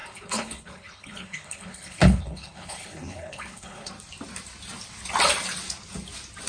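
Bath water sloshing and dripping in a tub as a wet Alaskan Malamute is washed by hand, with one sharp thump a little over one and a half seconds in and a brief splash about five seconds in.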